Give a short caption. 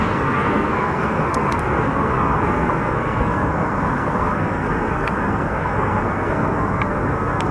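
Steady hum of highway traffic, tyres on the road.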